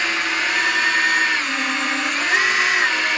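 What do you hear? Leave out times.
FPV quadcopter's electric motors and propellers whining, heard from the drone itself.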